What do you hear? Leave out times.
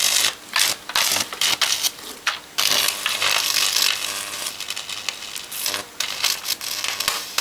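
High-voltage electrical arcing from a microwave oven transformer across a Dell motherboard, burning into the board: harsh crackling and buzzing bursts that start and stop irregularly as the probe touches and lifts, over a faint mains hum.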